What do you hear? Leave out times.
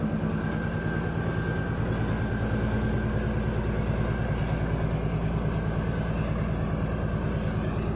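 Soviet-era D1 diesel multiple unit passing close by, its diesel engine running steadily with wheels rolling on the rails.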